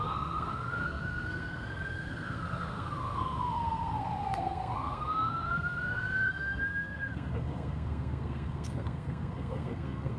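An emergency vehicle siren sounding a slow wail. It starts up, rises, falls slowly, rises again and cuts off about seven seconds in, over a low steady rumble.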